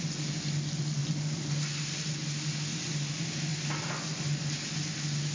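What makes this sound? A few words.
frying meat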